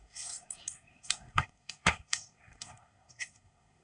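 Slime being squeezed and worked between the fingers, giving faint, irregular sharp clicks and pops, about two or three a second.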